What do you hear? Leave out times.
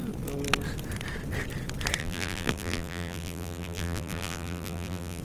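Irregular crackling: many sharp clicks and pops over a steady hiss.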